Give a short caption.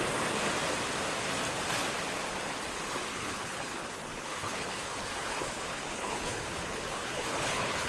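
Wind blowing across the microphone.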